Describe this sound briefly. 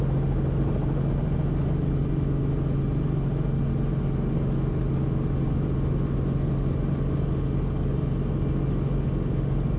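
Helicopter in flight: a steady, loud drone of rotor and engine noise with a constant low hum, unchanging throughout.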